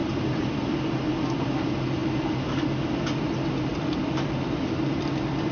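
Steady in-flight cabin drone of a Boeing 757-200 on approach: jet engine and airflow noise with a constant low hum. A few faint ticks sound over it.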